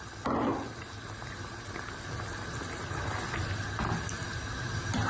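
Chicken yakhni stock simmering in a non-stick pan with soaked rice just added, a plastic spatula knocking and scraping against the pan as the rice is spread into the liquid. A louder knock or slosh about half a second in, then a few lighter taps.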